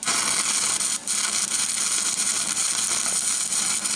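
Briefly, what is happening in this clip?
Electric arc welding on a steel caster bracket: a few short crackles as the arc is struck and breaks off.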